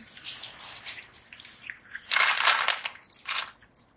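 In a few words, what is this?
cat eating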